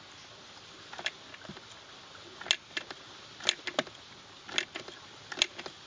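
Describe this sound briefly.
Caulking gun loaded with a tube of silicone sealant, its trigger clicking as it is squeezed again and again: about fifteen sharp clicks at irregular spacing. The tube's inner seal is still unpierced, so no sealant comes out.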